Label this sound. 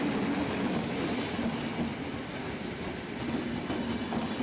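train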